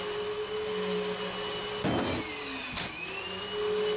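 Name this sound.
vacuum cleaner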